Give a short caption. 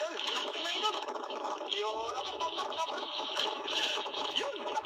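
Steady wind and sea noise on an open boat, with indistinct voices speaking underneath and a few light knocks.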